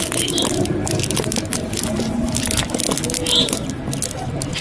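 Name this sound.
fishing net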